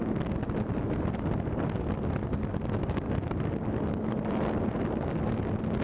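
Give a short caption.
RC model airplane's motor and propeller running steadily in flight, heard from a camera mounted on the plane, mixed with heavy wind noise on the microphone.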